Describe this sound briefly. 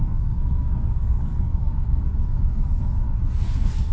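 Steady low rumble of a car's engine and body heard from inside the cabin as it sits in slow traffic.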